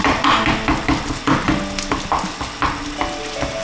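Wooden spatula mashing kabocha squash in a bowl: quick repeated knocks and squishes, about five a second at first, slowing and getting fainter toward the end.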